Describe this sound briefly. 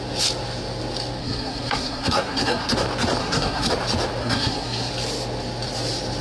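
Chef's knife dicing red onion on a cutting board: irregular knocks of the blade on the board, at times in quick runs.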